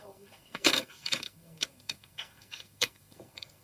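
Light plastic clicks and taps from handling a CD jewel case and disc: about half a dozen short, irregularly spaced ticks, the sharpest about a second in and about three seconds in.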